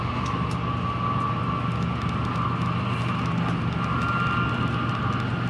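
Running noise heard inside an N700-series Shinkansen motor car travelling at speed through a tunnel: a steady low hum and rushing noise with a faint whine above it.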